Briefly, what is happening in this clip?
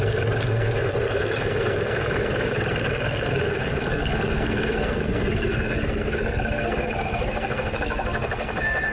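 Hydraulic press motor and pump running steadily while the ram squeezes a plastic-film bag of Skittles, with scattered crackles from the wrapper.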